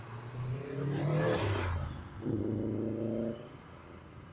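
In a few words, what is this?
car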